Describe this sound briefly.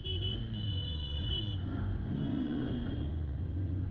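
Honda X-Blade's single-cylinder engine running in slow traffic, its note rising and falling as the rider accelerates and eases off, over a steady low rumble of road and wind. Vehicle horns honk in short bursts about half a dozen times.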